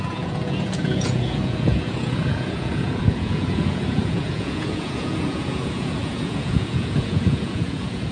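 Steady rumble and rushing road noise of a car driving along, with a single thump about three seconds in.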